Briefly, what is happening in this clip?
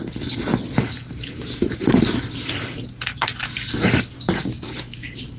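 Gum chewing close to the microphone, soft wet clicks and smacks, mixed with light knocks and rustles from handling a ball-jointed doll.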